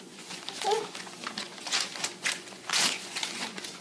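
Newspaper rustling and crinkling in irregular bursts as a baby's hands grab and crumple the pages, the loudest crumple about three seconds in.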